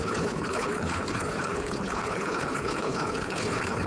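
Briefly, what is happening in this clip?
Bike-share bicycle rolling along a city street over asphalt and cobblestones: steady tyre and road noise with a light, continuous rattle from the bike and a steady hum.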